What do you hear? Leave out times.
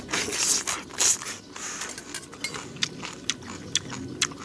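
Close-miked slurping and chewing of kalguksu noodles: wet mouth smacks and clicks throughout.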